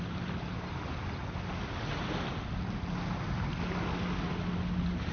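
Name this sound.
waves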